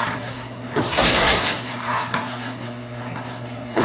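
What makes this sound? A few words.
motorcycle engine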